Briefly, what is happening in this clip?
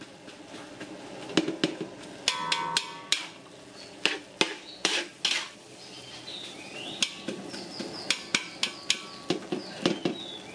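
A metal spatula clanking and scraping against a steel wok, breaking up and turning fried rice with egg and minced meat in quick, irregular strokes.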